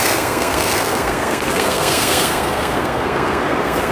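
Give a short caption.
Pressure-driven water fountain jet spraying high, a steady rush and splash of falling water with no pump motor in it.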